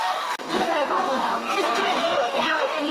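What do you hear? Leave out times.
A crowd of people chattering at once, many overlapping voices.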